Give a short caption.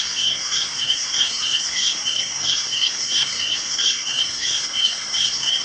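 Morning countryside nature chorus over rice fields: a steady high-pitched hum of calling animals.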